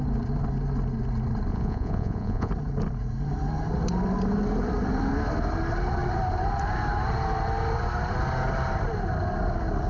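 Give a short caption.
Junior sprint car's engine heard from the cockpit, running at low, slightly wavering revs at slow pace speed.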